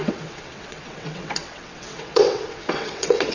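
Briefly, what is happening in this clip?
Scattered metal clicks and knocks from a spark plug socket tool and the screwdriver used as its tommy bar, worked against a spark plug that is still tight.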